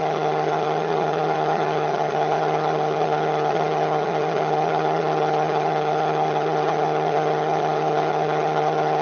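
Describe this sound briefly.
Film projector running: a steady mechanical hum and whirr that holds unchanged throughout.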